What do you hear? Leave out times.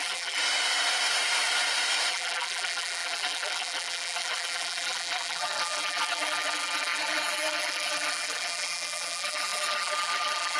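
Automatic CNC wood lathe cutting a wooden blank: the air-cooled cutting spindle runs with a steady whine over the noise of wood being cut.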